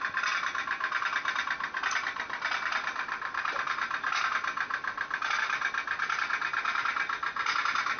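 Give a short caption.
Tin pop-pop steam boat, its candle-heated boiler and exhaust pipes putt-putting with a rapid, steady popping as it drives itself through the water.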